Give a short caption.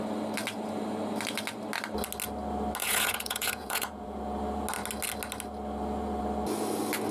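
Spark discharges of a homemade resistor-capacitor EDM machine crackling in irregular clusters of sharp clicks as thin copper sheet electrodes erode a metal plate under liquid dielectric, over a steady low hum. The uneven clicking fits the unstable burn of thin sheet electrodes.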